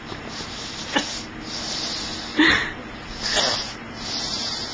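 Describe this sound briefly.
A sleeping toddler's breathing and thumb-sucking close to the microphone: about half a dozen short sniffs, breaths and mouth clicks, scattered over a quiet steady background.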